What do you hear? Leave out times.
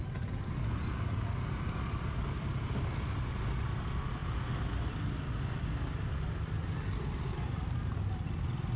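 Motorbike traffic rumbling over a railway level crossing.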